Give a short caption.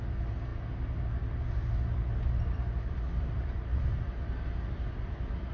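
Scania N94UD Omnidekka double-decker bus under way, heard from the upper deck: a steady low engine and road rumble.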